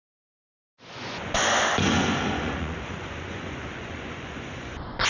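A steady hiss starting about half a second in, broken by three sharp cracks, two close together near the start and one about four and a half seconds in.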